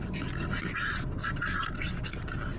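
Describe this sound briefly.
Handling noise from a camera being gripped and repositioned.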